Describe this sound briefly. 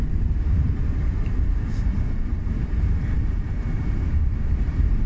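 Steady, loud low rumble of a vehicle in motion, heard from inside its cabin, with a few faint clicks.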